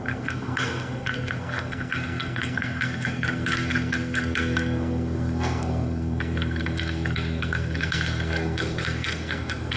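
Quick, light metallic clicks and ticks of small screws and hardware being handled and threaded by gloved hands on an electric motor's aluminium end bell. The clicks come in two runs with a short pause in the middle, over a faint steady hum.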